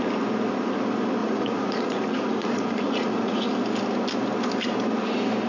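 Wet squelching and faint ticks of hands handling a freshly slit-open rainbow trout over a kitchen sink, over a steady background hiss, with a short louder sound near the end.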